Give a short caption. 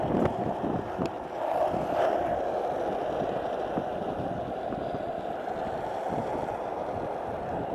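Skateboard wheels rolling on asphalt, a continuous rolling rumble.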